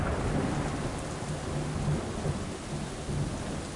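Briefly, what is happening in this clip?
Thunder rumbling on and slowly dying away after a strike, over steady rain.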